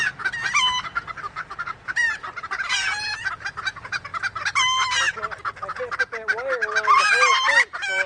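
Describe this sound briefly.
A flock of chickens clucking and squawking, with many birds' short calls overlapping in a continuous chatter.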